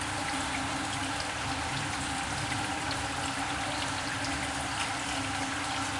WATRDrip-close-int indoor-pool ASD lib-zoom-H4N-stephan
Sound of an indoor overflowing pool.
indoor, pool, drip